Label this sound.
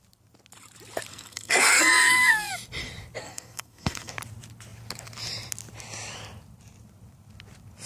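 voice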